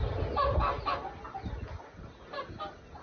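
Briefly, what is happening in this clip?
Chickens clucking, with low thuds and sloshing from thick corn batter being stirred with a long spoon in a plastic basin.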